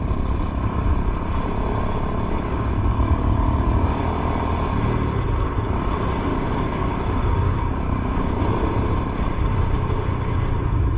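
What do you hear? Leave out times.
Motorcycle being ridden at a steady pace: the engine running with a constant rushing noise of wind and road over it.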